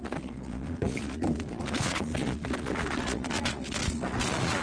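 Handling noise from a handheld phone being moved about: irregular knocks and rustling against the microphone, over a low steady background hum.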